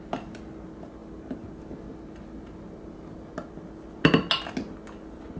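Metal measuring spoon stirring dry flour mixture in a glass measuring cup: a few soft scattered clicks, then a quick run of clinks against the glass about four seconds in.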